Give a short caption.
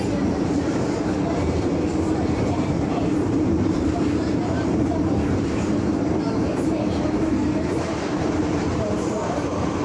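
Interior running noise of an MTR M-Train (Metro Cammell electric multiple unit) travelling through a tunnel: a loud, steady rumble of wheels and car body.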